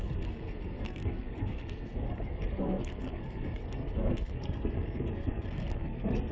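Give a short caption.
Steady rushing and buffeting of wind on a handlebar-mounted camera's microphone on a road bicycle being ridden hard, with the rumble of tyres on asphalt beneath.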